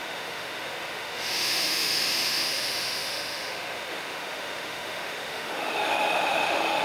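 A slow, deep breath taken on cue: a hissing inhale through the nose lasting about two seconds, then, after a pause, a lower, breathy exhale out through the mouth near the end.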